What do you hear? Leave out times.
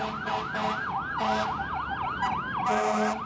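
Fire engine sirens and air horns.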